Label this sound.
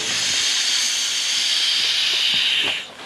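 camping gear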